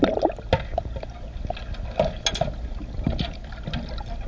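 Water bubbling and gurgling as heard underwater, with scattered short blips and a few sharp knocks, the loudest right at the start, as trainees climb out of a submerged metal-frame escape trainer.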